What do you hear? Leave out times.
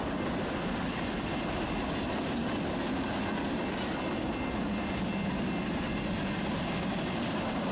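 Freight train cars rolling steadily past at close range: a continuous rumble and rattle of wheels on the rails.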